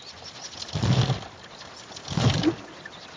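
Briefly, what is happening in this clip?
A kolecer, a wind-driven propeller with a blade about 4 m across on a tall pole, spinning in the wind: each sweep of the blade gives a deep whooshing boom.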